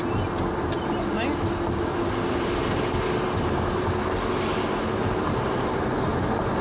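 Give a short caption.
Steady road and engine drone of a car being driven, heard from inside the cabin, with a constant hum.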